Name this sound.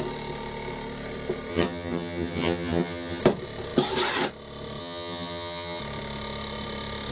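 clamp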